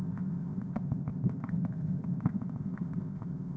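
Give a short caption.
Aquarium water heard underwater: a steady low rumble with frequent small pops and clicks of bubbles.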